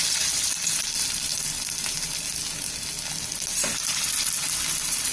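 Cornflour-coated chicken pieces sizzling in hot oil in a frying pan as they are spooned in one at a time to deep-fry, a steady hiss with a couple of light clicks.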